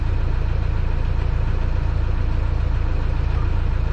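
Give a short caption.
Motorboat engine running steadily, a constant low drone with no change in pitch.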